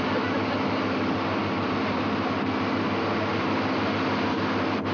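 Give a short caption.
A harbour boat's engine running at a constant speed, a steady drone heard from on board.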